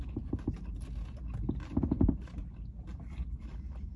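Snacking noises inside a car: quiet chewing and crunching of chips with small crinkles and taps, over a low steady cabin rumble. A short run of louder pulses comes about two seconds in.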